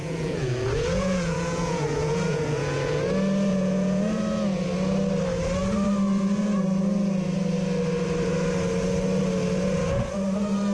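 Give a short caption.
FPV quadcopter's motors and propellers buzzing loudly, recorded from the quad's onboard camera.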